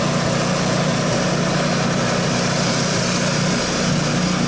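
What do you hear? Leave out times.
Briggs and Stratton PowerProtect PP26 standby generator's air-cooled V-twin engine running steadily on a test run, carrying the house's load on a simulated power outage.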